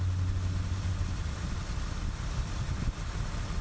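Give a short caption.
A 1996 Mazda MPV's 3.0-litre V6 idling steadily, heard from the open engine bay.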